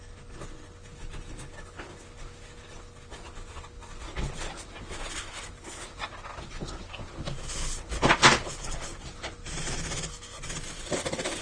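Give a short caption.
Cloth wiping and rubbing over plastic Bose Acoustimass cube speakers, with irregular handling clicks and knocks as the cubes are turned and set down.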